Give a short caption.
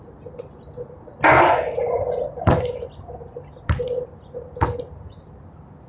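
A basketball bouncing on a hard outdoor court: sharp thuds at irregular intervals, sometimes two or three in quick succession. A few louder knocks ring briefly.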